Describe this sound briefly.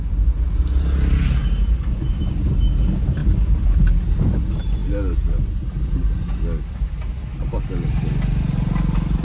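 Maruti Suzuki A-Star on the move, its engine and road noise a steady low rumble inside the cabin.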